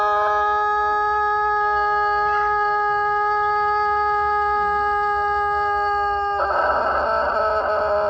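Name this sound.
rooster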